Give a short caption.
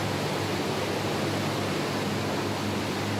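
A car running on a chassis dynamometer with a large cooling fan blowing in front of it: a loud, steady rush with a low hum underneath. Late on, a faint whine begins to rise slowly in pitch.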